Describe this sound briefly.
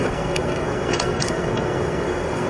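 Small clicks and ticks of a carburetor and its rubber fuel line being handled and fitted by hand.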